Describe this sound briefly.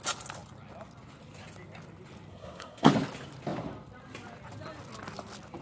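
Rattan swords knocking against shields and armour in sparring: sharp cracks at irregular intervals.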